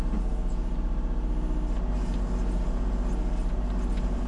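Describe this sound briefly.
Kubota KX033-4 mini excavator's diesel engine running at a steady speed, heard from the cab, while the boom and bucket dig out a clump of briar roots.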